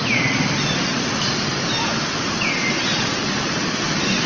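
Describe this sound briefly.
Outdoor ambience.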